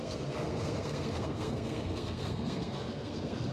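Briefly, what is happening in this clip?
Cars of a Union Pacific manifest freight train rolling past close by: a loud, steady rumble of steel wheels on rail, with a clickety-clack over the rail joints.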